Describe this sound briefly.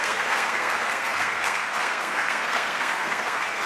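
Audience applauding, a dense and steady clapping from a full hall.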